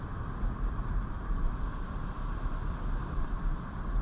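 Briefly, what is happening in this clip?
Steady rush of river water.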